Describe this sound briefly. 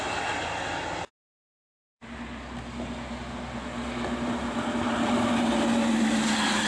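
Three intercity buses passing on a highway one after another, each swelling as it goes by and fading, with multi-tone 'telolet' air horns sounding. Each pass cuts off abruptly, with a brief silence between them.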